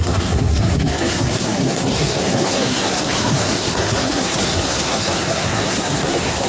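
Shallow river water running and lapping over stones, a steady wash of water noise, with a few low thumps in the first second.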